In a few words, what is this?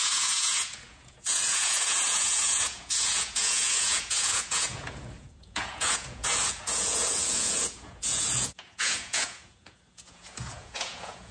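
airbrush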